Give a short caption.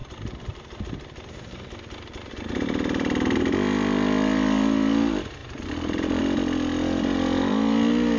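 Dirt bike engine heard from the rider's seat, revving in four long bursts that rise and fall, with short drops toward idle between them.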